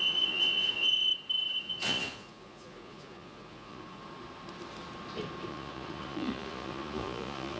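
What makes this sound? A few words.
subway train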